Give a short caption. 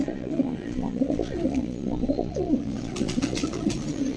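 Domestic pigeons cooing continuously, several low warbling coos overlapping.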